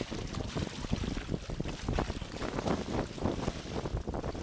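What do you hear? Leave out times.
Wind buffeting the microphone with a constant low rumble, broken by many irregular knocks and thumps.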